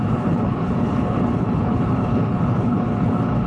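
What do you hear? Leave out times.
NJ Transit ALP-46 electric locomotive standing at the platform with its fans and electrical gear running.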